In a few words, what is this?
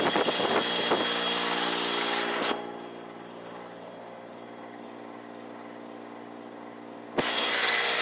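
electric motor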